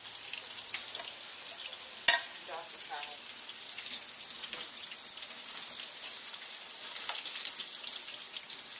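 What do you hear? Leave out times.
Breaded pork chops frying in hot oil in a stainless steel pan: a steady sizzle with constant fine crackling.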